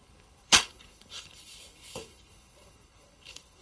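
A metal steelbook DVD/Blu-ray case being opened by hand: one sharp click a little under a second in, then soft handling rustle and a second, lighter click.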